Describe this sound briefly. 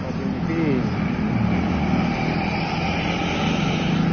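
Large diesel buses on the road.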